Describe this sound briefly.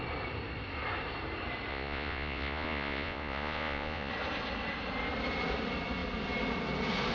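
C-17 Globemaster III's four Pratt & Whitney F117 turbofan engines on a low pass.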